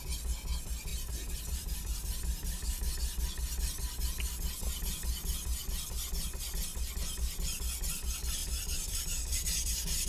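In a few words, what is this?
knife sharpening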